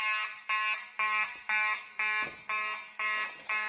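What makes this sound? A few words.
fire alarm horn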